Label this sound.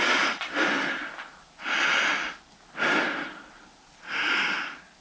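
breathing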